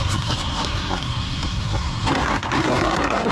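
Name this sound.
dirt crunching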